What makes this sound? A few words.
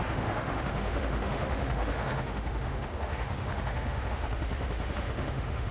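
drone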